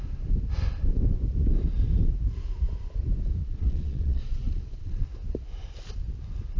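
Wind buffeting the microphone, a gusting low rumble that rises and falls.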